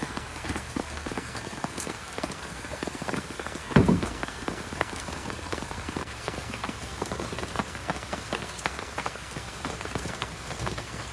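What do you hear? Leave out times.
Steady rain pattering on surfaces.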